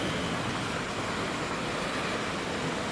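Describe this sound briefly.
DB Talent 2 (Class 442) electric multiple unit passing at speed: a steady rushing rumble of wheels on rails and air.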